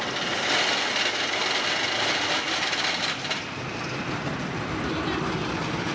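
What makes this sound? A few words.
roller coaster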